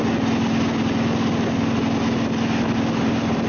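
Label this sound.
motorboat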